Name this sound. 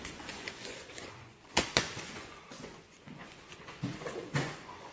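footsteps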